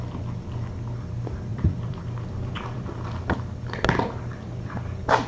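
Steady low hum with a few scattered clicks and short scratchy scrapes, the loudest two near the end: cats playing close to the camera's microphone.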